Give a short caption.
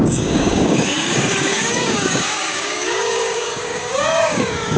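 Racing quadcopter's four DYS 2206 2000KV brushless motors and propellers whining on a 4S battery, the pitch swooping up and down with throttle as it takes off and climbs.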